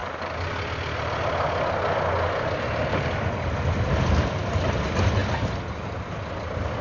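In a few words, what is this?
truck engine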